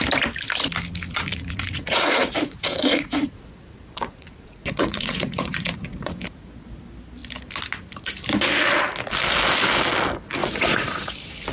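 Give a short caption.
Soaked, mushy Bio Mio bio-soap being worked into thick foam: wet squishing with many small crackles, in bouts broken by short pauses.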